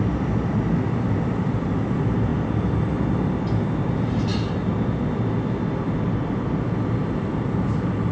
Elephant & Catle, London, UK - Resting Trains
Recorded with a pair of DPA 4060s and a Marantz PMD661 — facing the London Road Tube Depot from a third story window.